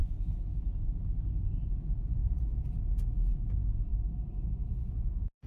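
Steady low rumble of a car heard from inside its cabin: engine and road noise.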